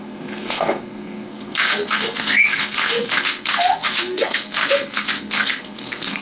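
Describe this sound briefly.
A baby repeatedly banging a small object on the plastic tray of a high chair.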